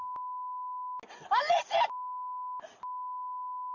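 A steady, high-pitched censor bleep covers the audio. About a second in it breaks off for a second of loud, high-pitched yelling, and it breaks again briefly near three seconds.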